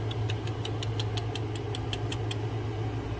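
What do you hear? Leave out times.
Steady low mechanical hum, like a motor or engine running without a break.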